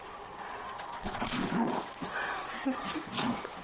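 Small dog whining in a short burst about a second in, then a few brief whimpers, while begging for another dog's bone.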